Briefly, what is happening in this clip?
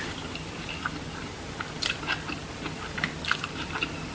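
Close-miked mouth sounds of a person chewing food: short, irregular clicks and smacks.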